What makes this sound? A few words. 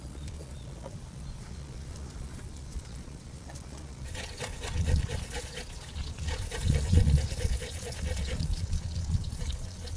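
frying food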